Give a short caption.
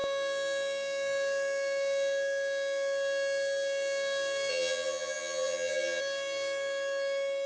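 Federal Signal Thunderbolt 1000 rotating outdoor warning siren sounding its steady alert tone. It holds one high, constant pitch and swells and fades gently as the horn turns.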